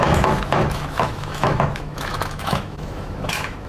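3D-printer kit parts being handled on a metal bench: irregular clicks and knocks of small metal parts, with rustling of plastic parts bags.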